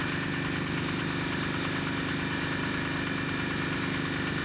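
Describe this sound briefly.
Engine powering a small borehole drilling rig, running steadily. Its note shifts in pitch a few times.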